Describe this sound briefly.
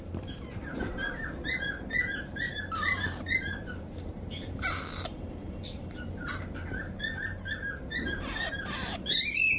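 Parakeet chicks begging.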